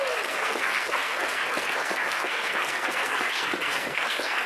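Comedy club audience applauding steadily.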